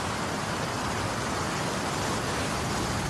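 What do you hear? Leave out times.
Strong wind buffeting the microphone as a steady rushing noise.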